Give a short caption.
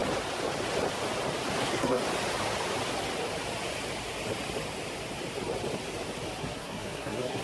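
Wind buffeting the microphone on the open deck of a moving tour boat, over the rush of water along the hull: a steady, rumbling noise.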